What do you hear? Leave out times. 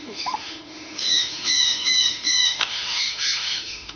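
Grey parrots screeching and squawking together in a loud, continuous chorus that starts suddenly a moment in. It is broken by two sharp whistles, one sliding down in pitch and a later one sliding up.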